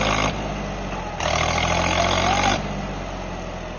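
Farm tractor's diesel engine working under load as it hauls a log-laden trailer over rough ground. It is loud at the start and eases about half a second in, then surges loud again for about a second and a half in the middle as the throttle is opened, before settling back to a steady run.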